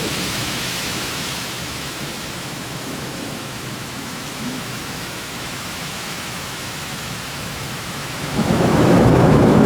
Soundscapes > Nature
LLUVIA-TRUENOS FUERTES
Que viva el sonido.
rain, storm, naturalsound, soundfield, thunder